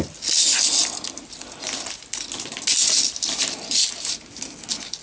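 Clear adhesive tape being pulled off the roll and torn by hand, a few short scratchy bursts, the loudest about two and a half seconds in.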